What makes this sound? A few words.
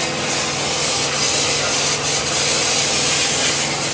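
plasma cutter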